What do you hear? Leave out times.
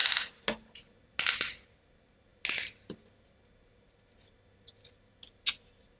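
Laser-cut plywood model-kit parts being handled and pressed into place: a string of dry wooden clicks and knocks at irregular intervals, about seven of them louder and sharper than the rest.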